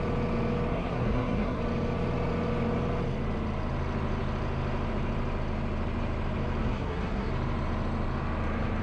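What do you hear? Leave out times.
Heavy farm diesel engines running steadily: a John Deere combine harvesting corn alongside a tractor, heard from the tractor's cab.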